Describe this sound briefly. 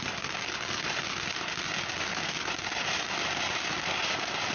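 Dominator Fireworks ground fountain burning: a steady rushing hiss of sparks thick with small crackles.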